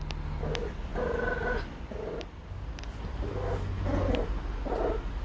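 French bulldog puppy growling and grunting in short, repeated bursts while tugging and biting a toy, with a few faint clicks.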